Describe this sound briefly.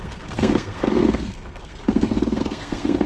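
Sailboat under sail with a steady wind-and-water rush, over which the boat creaks: several drawn-out groans.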